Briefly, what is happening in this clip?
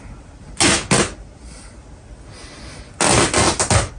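A large plush stuffed toy being torn apart by hand.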